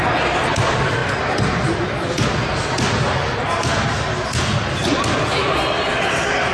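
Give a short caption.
A basketball bouncing on a hardwood gym floor.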